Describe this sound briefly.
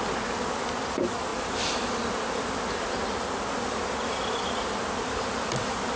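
Honeybee colony buzzing steadily over an opened hive.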